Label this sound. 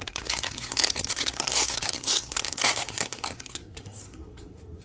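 card pack wrapper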